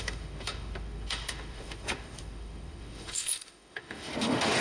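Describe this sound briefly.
Loose steel weld-on tabs and brackets clinking against each other and the metal drawer as a gloved hand sorts through a toolbox drawer: a dozen or so sharp, separate metallic clicks.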